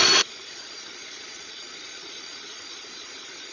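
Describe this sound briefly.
Air-acetylene turbo torch flame hissing loudly with a thin, steady high whistle.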